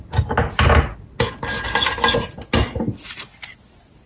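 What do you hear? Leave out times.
Hands patting and pressing crumbly butter shortcrust dough flat on baking parchment: irregular soft thumps with the paper crinkling and rustling.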